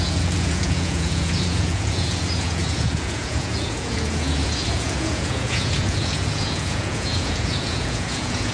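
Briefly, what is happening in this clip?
Heavy rain falling steadily on wet cobblestones and market tarps, with a low steady rumble of road traffic underneath.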